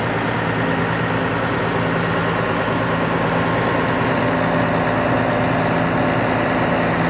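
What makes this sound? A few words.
diesel engine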